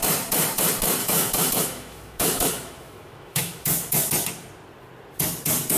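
Hand hammer striking the metal battery box cover to knock it into place: quick runs of sharp blows, several a second, in bursts broken by short pauses.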